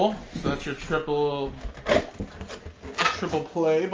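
A man's voice making a few short vocal sounds that are not clear words, with a few sharp knocks from cardboard card boxes being handled in between.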